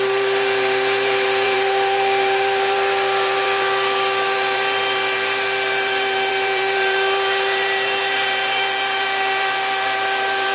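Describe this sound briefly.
Router in a router table running at full speed with a steady whine, its round-over bit cutting along the edge of a wooden landing net frame.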